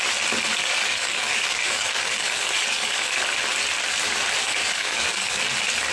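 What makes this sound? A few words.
frying chicken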